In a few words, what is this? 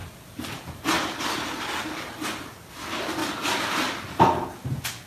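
handling noise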